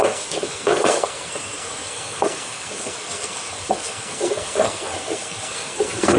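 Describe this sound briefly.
Upturned plastic tub scraping and knocking on a marble floor and against a wooden table leg in a string of short bursts.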